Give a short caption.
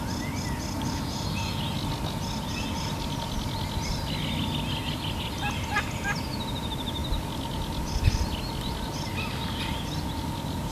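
A morning chorus of several songbirds singing overlapping trills and short repeated phrases, over a faint low rumble and a thin steady tone.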